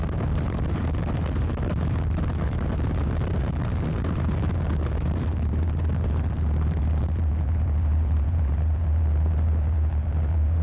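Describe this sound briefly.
Light aircraft's engine and propeller droning steadily, heard from inside the cabin.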